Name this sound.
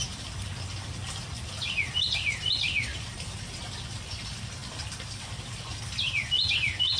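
bird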